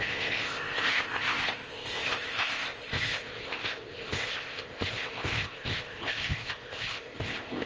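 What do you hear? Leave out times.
Numatic Henry cylinder vacuum cleaner running with a steady motor whine, its wand nozzle sucking up grit and debris from concrete that crackles and rattles continuously up the hose.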